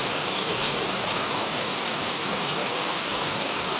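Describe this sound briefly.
Steady rain falling, an even hiss of many drops without a break.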